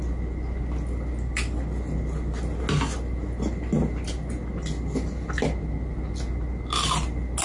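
A person eating rice in spicy yukgaejang soup with a plastic spoon: scattered short smacks and clicks of chewing and spoon against the bowl, the sharpest cluster near the end, over a faint steady hum.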